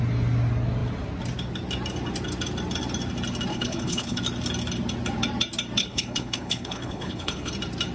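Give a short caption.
Slag being knocked and scraped off a fresh weld bead on a steel drive shaft with a hand tool.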